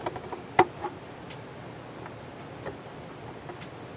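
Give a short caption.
Metal tweezers tapping and clicking against a plastic ship model as a tiny part is set in place: a quick run of small light ticks.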